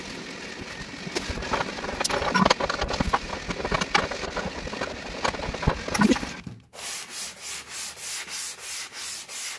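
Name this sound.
sandpaper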